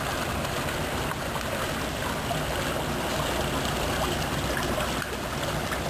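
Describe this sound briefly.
Inland motor barge passing close by upstream: water washing along its hull over a steady low engine drone.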